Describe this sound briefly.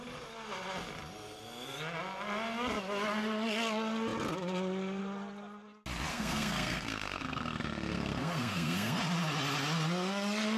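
Two rally cars in turn, first a Ford Fiesta R5, each driven hard through the gears: the engine note climbs and drops back at each shift, with a few sharp cracks in the first.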